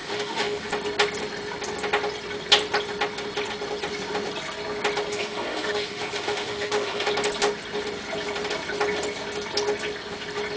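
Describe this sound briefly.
Kitchen tap running into a stainless steel sink, with a steady tone through the flow of water. Water splashes irregularly as hands are rubbed under the stream.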